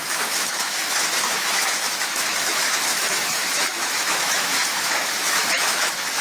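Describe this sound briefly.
Heavy rain falling steadily, a dense even hiss with many drops pattering on roofs and hard surfaces.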